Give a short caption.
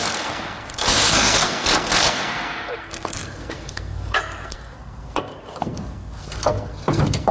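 Cordless impact wrench hammering in short bursts on the 24 mm control arm bolts of a GMT400 truck's front suspension, with scattered clicks and metal knocks in between.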